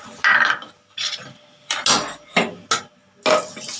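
Several sharp knocks and clatters of kitchen containers and utensils handled on a stone counter. Near the end, water is poured from a jug into a bowl of flour and sugar for pua batter.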